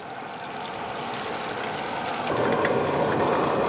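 Parboiled pork ribs going into hot oil in a wok to deep-fry: a steady sizzle that builds and grows louder about two and a half seconds in as more ribs slide into the oil.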